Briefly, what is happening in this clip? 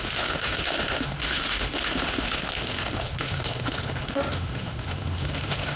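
Wire whisk stirring a thick creamed butter-and-egg batter in a glass mixing bowl as coffee liquid is worked in.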